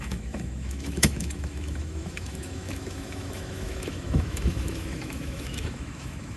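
Folding utility wagon rolling over asphalt, its wheels rumbling and its frame and plastic bin rattling, with a sharp knock about a second in and a couple of thumps around four seconds in.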